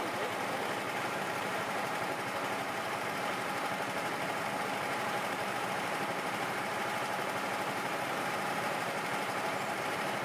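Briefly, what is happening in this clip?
Go-kart motors running in a steady drone with a held tone while the karts wait at the pit exit.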